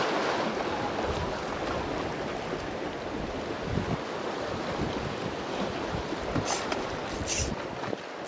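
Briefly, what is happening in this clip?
Sea waves washing and splashing against the concrete tetrapods of a breakwater, with wind buffeting the microphone.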